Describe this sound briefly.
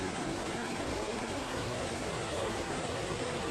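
Steady rush of river water pouring through the sluice gates of a weir, an even unbroken noise.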